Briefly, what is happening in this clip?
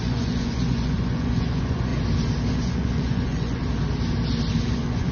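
A heavy engine idling: a steady low rumble with a faint hum over it that does not change.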